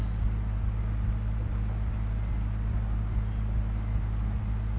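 Steady low background rumble with a faint hiss and no distinct events.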